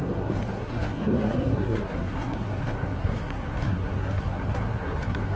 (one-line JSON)
{"title": "Rijeka, Croatia - Intro Outro 2017 - BEWARE LOUD AT 2:45min", "date": "2016-12-31 19:25:00", "description": "Just walking through town on last day of 2016.\nRadio Aporee 10 years celebration :)", "latitude": "45.33", "longitude": "14.44", "altitude": "15", "timezone": "GMT+1"}